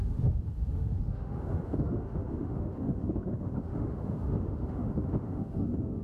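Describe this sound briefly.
Wind buffeting a microphone.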